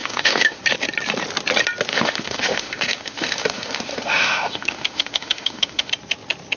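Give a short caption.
Hand digging in stony red soil: a tool blade scraping and chopping the dirt, with many quick sharp clicks and clatters of small stones and clods being raked and tossed.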